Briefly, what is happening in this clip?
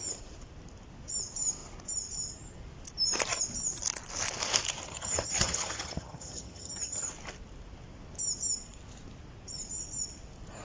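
Dry fallen leaves rustling and crackling in short spells as they are disturbed.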